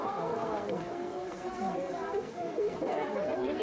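Chatter of several people talking at once, overlapping voices with no single clear speaker.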